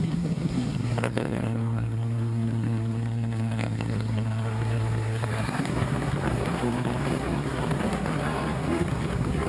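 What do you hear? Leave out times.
MikroKopter quadcopter's electric motors and propellers running in flight.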